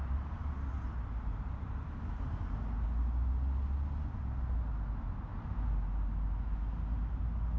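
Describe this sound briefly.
Steady road-traffic noise from vehicles on a motorway roundabout: a constant hiss with a deep rumble that swells and eases.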